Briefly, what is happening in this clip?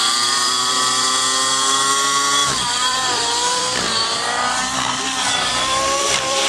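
T-Rex 700 radio-controlled helicopter spooling up.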